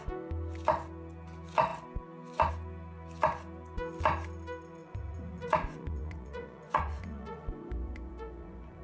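Knife chopping fruit on a cutting board: about eight sharp chops roughly a second apart, with a short pause in the middle, stopping a couple of seconds before the end.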